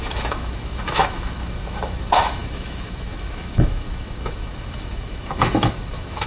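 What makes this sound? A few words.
match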